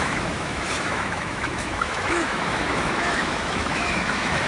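Steady shoreline ambience: sea waves washing with an even hiss, with a few faint light ticks.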